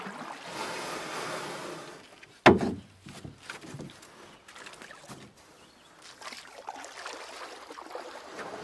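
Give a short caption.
Black-powder cannon fired with a blank charge.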